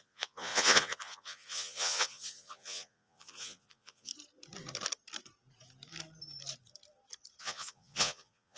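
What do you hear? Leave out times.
Paper medicine packets being torn open and crinkled by hand, including a sachet of medicine powder for mixing into a solution.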